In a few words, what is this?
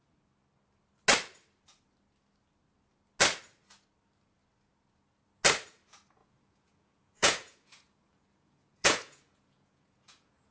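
air pistol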